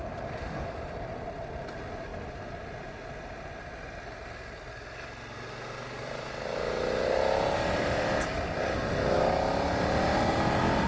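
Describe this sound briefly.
BMW F900R parallel-twin engine with road and wind noise, heard from a rider's camera.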